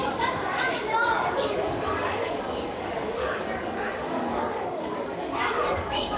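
A group of children chattering and calling out over one another, many voices at once with no single clear speaker.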